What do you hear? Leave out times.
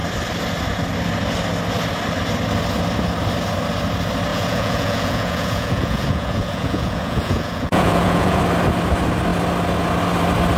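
New Holland combine harvester running, its engine and threshing machinery droning as it harvests wheat.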